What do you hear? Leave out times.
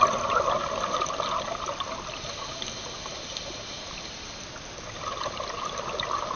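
Scuba breathing through a regulator, heard underwater.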